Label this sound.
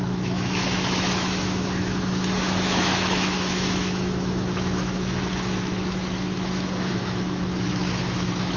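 lake waves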